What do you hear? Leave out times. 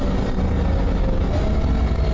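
LiAZ-5292.60 city bus heard from inside the passenger cabin: the diesel engine and drivetrain whine with a wavering pitch that falls as the bus slows.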